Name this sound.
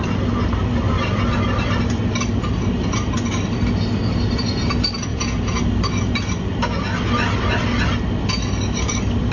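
whisk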